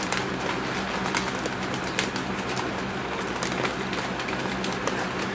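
Scattered small crackles and crunches from a Xtra Flamin' Hot Cheetos snack bag being handled and its crunchy snacks being eaten, over a steady low hum.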